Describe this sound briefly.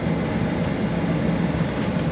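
Jet airliner's engines and airflow heard inside the passenger cabin while taxiing: a steady drone with a constant low hum.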